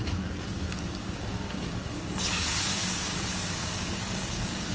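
Gram-flour-battered bread pakoras frying in hot oil: a steady sizzle that jumps sharply louder about two and a half seconds in as a fresh battered piece goes into the oil, then slowly eases.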